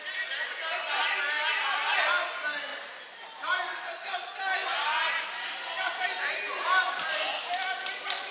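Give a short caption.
Several people calling out and talking in a large, echoing gym hall, with a few dull thuds.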